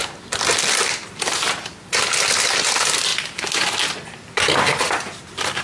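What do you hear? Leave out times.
Small plastic accessory bags crinkling and rustling in several bursts as they are handled and set down on a table.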